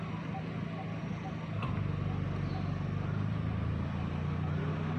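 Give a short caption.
A steady low engine hum.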